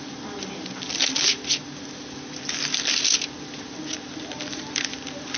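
Two short bursts of crinkling, rustling handling noise about a second and two and a half seconds in, with fainter rustles later, over a steady low hum.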